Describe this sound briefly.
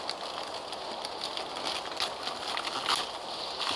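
Plastic packaging crinkling and crackling as a wrapped item is handled inside a cardboard box.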